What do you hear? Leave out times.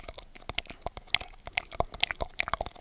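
Close-up mouth sounds made through a cardboard toilet paper roll held against the microphone: dense, rapid mouth clicks.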